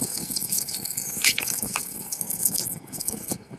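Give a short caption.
Hand sanding the steel face of a hatchet head with a mesh sanding disc.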